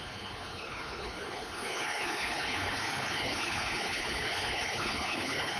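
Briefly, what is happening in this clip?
Creality Ender 3 3D printer printing a first layer.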